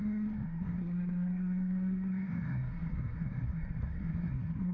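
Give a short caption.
Ford Escort RS2000's four-cylinder engine running hard under load, heard from inside the cabin.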